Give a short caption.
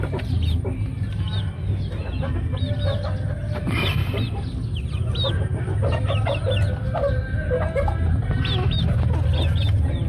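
A flock of penned chickens clucking, with many short high calls throughout, over a low steady rumble.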